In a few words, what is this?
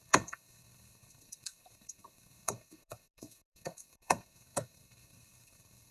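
clicks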